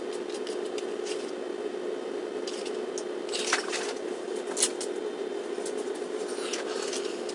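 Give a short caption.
Sticky lip gloss base being mixed on a foam plate, giving scattered soft clicks and scrapes.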